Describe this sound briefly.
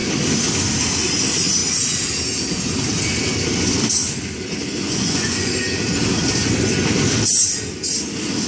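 Double-stack intermodal freight cars rolling past at speed: steel wheels on rail making a steady loud rumble with a thin high wheel squeal over it. The noise dips briefly a few times as the cars go by.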